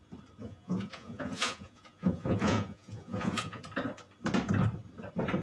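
Plastic washing-machine cabinet knocking and scraping as it is handled and shifted, a run of irregular bumps with two louder ones about two and a half and four and a half seconds in.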